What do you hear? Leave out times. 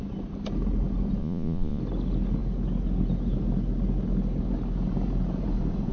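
Paddle boat under way.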